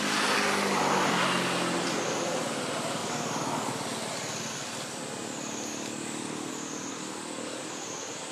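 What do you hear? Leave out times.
Motor vehicles passing.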